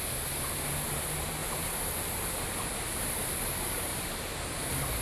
Stream of sound, Bird calls
Sony PCD D50
New Taipei City, Taiwan, 16 July 2012, ~08:00